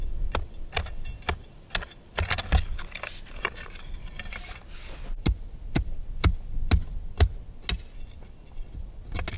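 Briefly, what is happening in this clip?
Narrow steel trenching spade chopping and scraping into hard clay soil at the bottom of a trench.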